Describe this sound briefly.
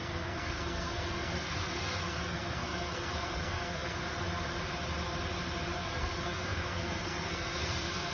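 Hot air rework station blowing steadily.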